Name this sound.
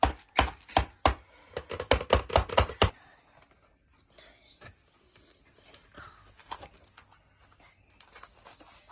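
knocking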